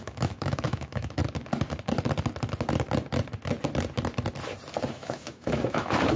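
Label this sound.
box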